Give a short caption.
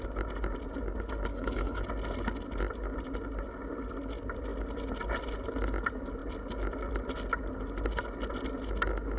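Bicycle rolling over brick paving: a steady low rumble of tyres and wind on the microphone, with occasional sharp clicks and rattles from bumps in the paving.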